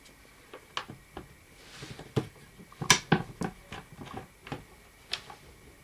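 Plastic hinge cover inserts being handled and snapped onto the plastic hinges of a toilet seat: a series of light clicks and taps, the sharpest about two and a half seconds in.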